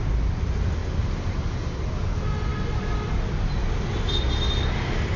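Twin-piston air compressor pump, driven by a 2 HP single-phase electric motor, running with a steady, fast low rumble.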